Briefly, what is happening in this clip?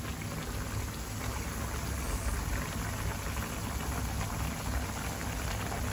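Soy-vinegar adobo sauce simmering around chicken pieces in a nonstick frying pan: a steady bubbling and crackling.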